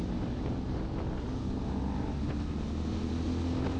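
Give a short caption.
Benelli TRK 502X's parallel-twin engine heard from the rider's seat while under way, its pitch climbing and easing with throttle and gears.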